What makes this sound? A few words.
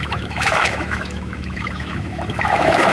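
water splashing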